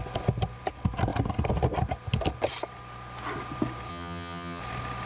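Computer keyboard keys clicking in a rapid run as a password is typed, for about three seconds; after that only a steady low hum remains.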